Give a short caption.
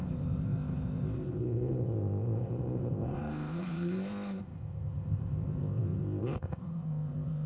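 Audi R8 5.2 V10 through a Cobra Sport valved cat-back exhaust, heard at the tailpipe while being driven: the engine note climbs steeply under acceleration and drops sharply at each gear change, again and again. Between pulls it falls away as the throttle is lifted, with several sharp cracks from the exhaust on the overrun.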